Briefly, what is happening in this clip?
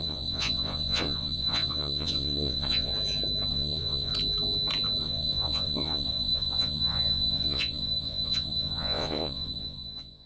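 Close-miked eating by hand: short wet clicks and smacks of dhido and chicken curry being picked up and chewed, over a steady high-pitched whine.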